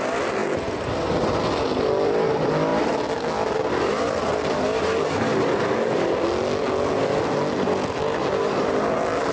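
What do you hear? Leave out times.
Pickup trucks doing donuts and burnouts: engines held at high revs, their pitch wavering with the throttle, over the hiss and squeal of spinning tyres.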